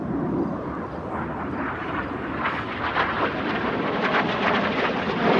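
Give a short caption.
Jet noise from Red Arrows BAE Hawk T1 display jets passing over.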